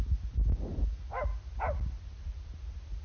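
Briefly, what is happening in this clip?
Border terrier giving friendly barks.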